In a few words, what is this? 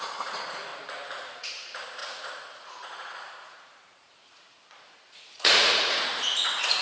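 table tennis ball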